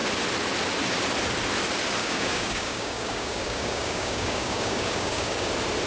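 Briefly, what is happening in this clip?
Sea surf breaking and surging against rocks, a continuous rush that swells louder in waves.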